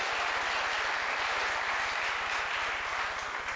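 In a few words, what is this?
applause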